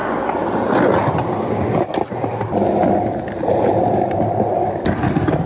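Skateboard wheels rolling on street asphalt in a steady rumble, with a few sharp clacks along the way.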